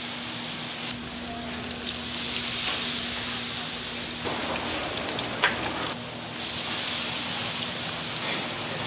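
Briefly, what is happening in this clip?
Battered fritters (twigim) frying in a large steel deep fryer, the hot oil sizzling and bubbling with a steady hiss. Six or so sharp metal clicks at irregular intervals, from the cook's utensil knocking on the fryer's steel edge.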